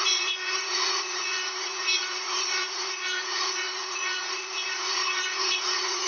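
Rotary tool with a small cutoff wheel running at one steady pitch, grinding away the black plastic of a push mower's front axle mount.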